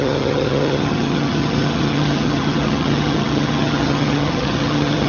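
Steady mechanical hum made of several held low tones, with a slight change in its tone about a second in.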